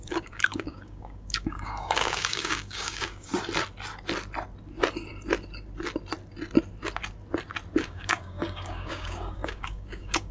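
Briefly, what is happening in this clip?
Crunching bites and chewing of crispy fried chicken, with many irregular crisp crackles.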